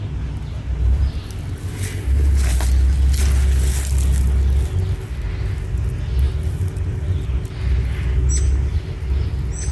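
Outdoor ambience: wind buffeting the phone's microphone in low rumbles, loudest for a few seconds early on. A small bird chirps twice near the end.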